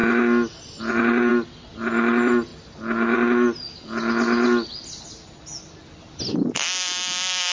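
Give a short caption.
American bullfrog calling with deep croaks.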